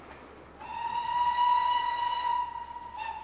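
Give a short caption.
Steam train running.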